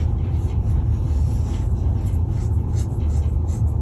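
Irregular scratching and rustling of something being handled close to the microphone, over a steady low rumble.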